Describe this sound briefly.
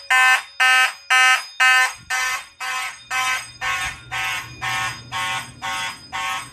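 Fire alarm horns, Simplex horn-strobes among them, sounding together in march-time code.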